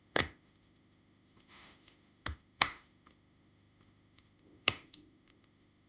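Sharp plastic clicks and knocks as a clear case is snapped onto a Samsung Galaxy Z Flip4: about five separate clicks, the loudest just over two and a half seconds in, with a short soft rustle around one and a half seconds in.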